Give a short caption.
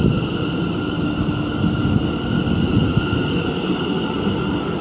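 Train running.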